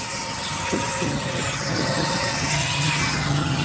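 The electric motor and propeller of an E-Flite Extra 300 RC aerobatic plane give a faint steady whine as it flies past low. The whine grows louder as the plane comes closer toward the end.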